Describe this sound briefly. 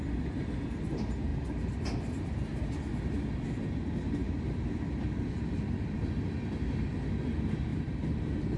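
Covered hopper freight cars of a CSX train rolling past at a steady speed: a continuous low rumble of steel wheels on the rails, with a few clacks over the rail joints.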